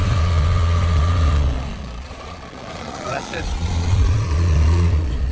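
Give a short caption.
Heavy machine's engine revving in two long surges.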